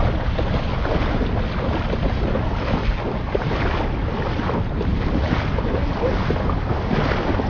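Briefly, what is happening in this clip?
Rubber boots wading through shallow seawater, splashing with each step in a steady walking rhythm.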